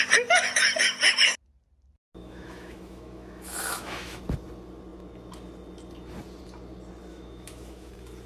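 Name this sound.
laughter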